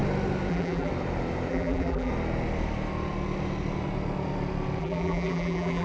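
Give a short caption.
Small GY6 four-stroke scooter engine running under way, its pitch rising and falling several times as the scooter accelerates and slows.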